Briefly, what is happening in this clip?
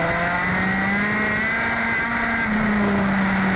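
TM K9B two-stroke shifter kart engine at racing speed, its pitch climbing and dropping again and again as the kart accelerates, shifts and brakes for corners.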